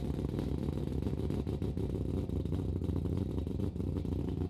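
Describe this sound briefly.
Mazda 20B three-rotor rotary engine in an RX-7 idling steadily through its exhaust just after a completely cold start.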